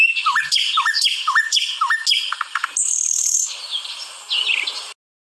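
Common nightingale singing a varied phrase: a run of repeated rising whistles, then rapid high notes and a trill, cutting off abruptly about four and a half seconds in.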